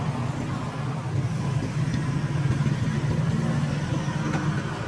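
Steady low engine rumble of road traffic.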